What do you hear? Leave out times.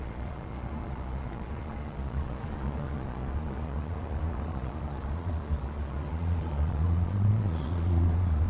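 City street traffic: engines and tyres.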